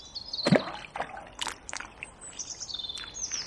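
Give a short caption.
Songbirds singing and chirping in quick, varied phrases, with a few sharp knocks close by.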